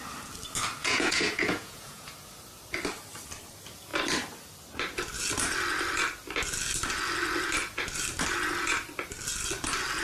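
Telephone handset clicks, then a rotary dial being turned and whirring back several times in short runs as a number is dialled.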